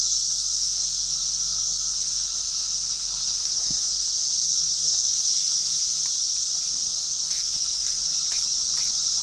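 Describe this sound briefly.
Steady high-pitched drone of a summer insect chorus.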